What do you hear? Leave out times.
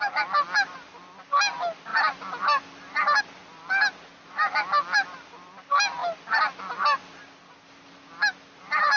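Canada geese honking in flight, a flock calling over and over in short repeated honks.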